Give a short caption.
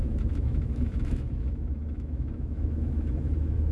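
A road vehicle on the move: a steady low rumble of engine and road noise.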